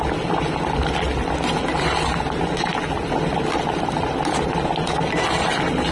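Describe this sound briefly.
Pot of rice and spiced water for nasi minyak boiling hard: a steady bubbling with many small pops.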